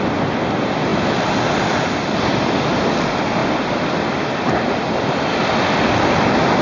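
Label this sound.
ocean waves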